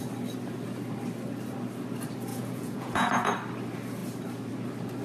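A brief clatter of metal kitchenware about three seconds in: two or three quick clinks with a short metallic ring, over a low steady kitchen background.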